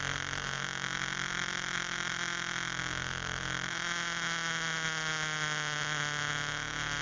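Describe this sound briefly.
Ducati 998's L-twin engine heard from onboard while riding.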